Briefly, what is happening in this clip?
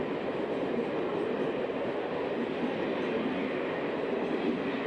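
Coaches of an Indian Railways ICF-rake express train running through the station at speed: a steady, loud rush and rattle of wheels on rail and passing carriages.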